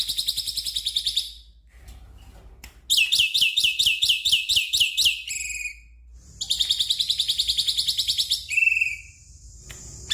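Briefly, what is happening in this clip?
Black-winged starling (jalak putih) singing.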